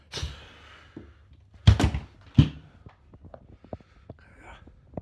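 Handling noise: a short rush, then two loud knocks a little after one and a half seconds in, followed by a run of smaller clicks and knocks.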